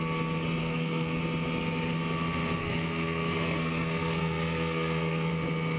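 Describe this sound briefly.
1967 Chrysler 9.2 hp two-stroke outboard motor running steadily at speed, pushing a small boat along.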